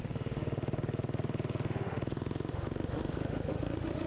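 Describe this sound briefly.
Single-cylinder Tillotson 212 stage-two mini bike engine with an aftermarket header pipe, running under way as the bike is ridden, its revs rising and falling with the throttle.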